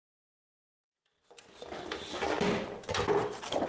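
Olympia lever-arm guillotine paper trimmer cutting a strip off a sheet of scrapbook paper: a few sharp clunks and scrapes of the arm and blade and paper handling, starting about one and a half seconds in after dead silence.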